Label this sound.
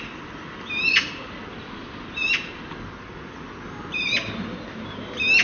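magpie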